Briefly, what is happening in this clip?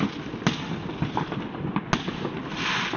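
Shofar blown in three blasts, each starting on a short low note and jumping up to a longer held higher note, over fireworks crackling and banging.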